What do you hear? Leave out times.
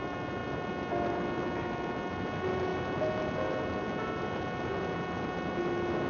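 Parrot Disco fixed-wing drone's electric motor and propeller running at about 70% power in fast flight: a steady whine of several even tones over a rush of wind.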